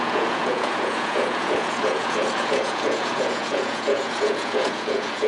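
An O scale model coal train's hopper cars and caboose rolling along the track, a steady rolling rumble with a quick regular clicking of the wheels, about three to four clicks a second.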